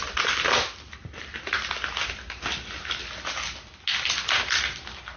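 Packaging being torn and pulled open by hand, with rustling and crinkling that comes in two loud bouts, near the start and again about three and a half seconds in, as a pet brush is unwrapped.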